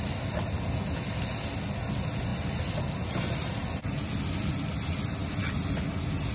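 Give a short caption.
Steady low rumble and hiss of wok cooking on a gas stove, with light scrapes of a wooden spatula stirring and breaking up cooked rice in the pan.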